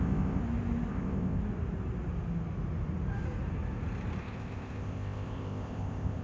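Trucks idling in stopped highway traffic: a steady, even engine rumble with road noise.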